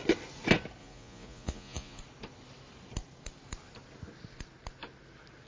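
A cooking utensil clicking and tapping against a pan of frying biryani filling as it is stirred: about a dozen short, sharp, irregular clicks, the loudest two in the first second.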